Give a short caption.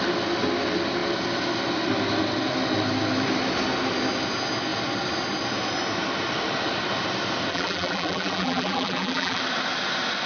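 Small gas-turbine engine of an RC model jet running on the ground: a steady rushing jet noise with a high whine that rises and falls in pitch several times as the throttle is worked.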